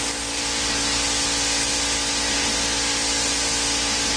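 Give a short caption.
Air-powered gravity-feed spray gun hissing steadily as it sprays paint onto a motorcycle fairing.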